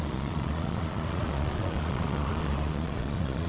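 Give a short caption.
Street traffic heard from a moving bicycle.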